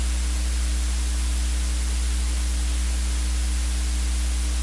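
Steady static hiss with a low electrical hum beneath it: the background noise of the recording microphone, unchanging throughout.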